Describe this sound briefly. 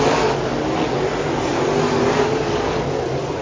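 Several dirt late model race car engines running hard around a dirt oval.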